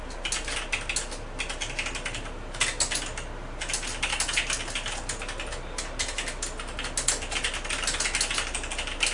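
Typing on a computer keyboard: irregular runs of quick keystrokes with short pauses between them, stopping just before the end.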